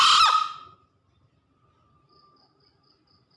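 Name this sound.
junglefowl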